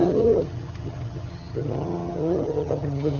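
Repeated animal cries, each a short pitched call that rises and then falls: one near the start and a longer run of them past the middle.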